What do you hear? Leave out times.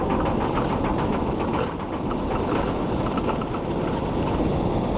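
Solar race car driving at speed, heard from inside its cockpit: a steady, loud rumble of tyres on the track with light rattling from the body.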